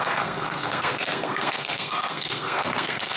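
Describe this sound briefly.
Small clear plastic bag crinkling and crackling as it is handled and squeezed in the hands, with many irregular sharp crackles.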